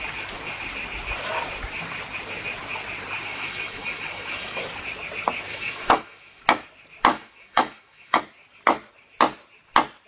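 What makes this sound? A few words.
knife chopping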